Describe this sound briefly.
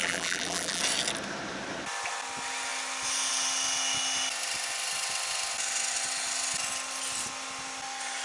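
Bandsaw running with a steady motor hum while its blade cuts through wooden planks.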